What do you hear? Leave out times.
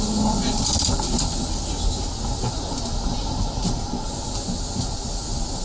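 Nesa 929, a 1934 vintage electric tram, running on its rails with a steady rumble.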